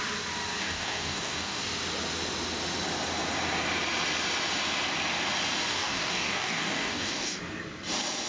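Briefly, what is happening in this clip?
Fiber laser cutting machine cutting sheet steel.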